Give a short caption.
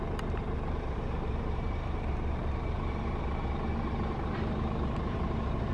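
Scania R 490's 13-litre straight-six diesel idling steadily, heard from inside the cab.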